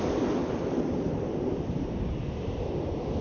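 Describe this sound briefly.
Ocean surf breaking and washing up a sandy beach, with wind on the microphone.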